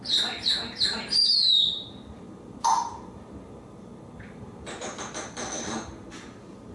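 African grey parrot making wordless calls: a few short chirps and a falling whistle, a sharp call about two and a half seconds in, then a quick run of clicking chatter.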